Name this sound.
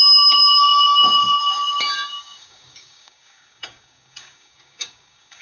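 metal clang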